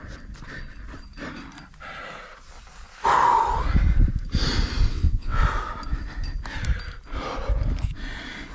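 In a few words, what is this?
breathing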